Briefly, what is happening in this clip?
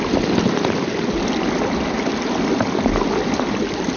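Stream water rushing and churning, with scattered small clicks, as of grit and gravel moving along the bed.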